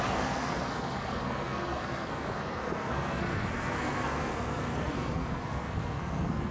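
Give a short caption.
Road traffic at a multi-lane intersection: a steady wash of car engines and tyres, with a few vehicles passing close.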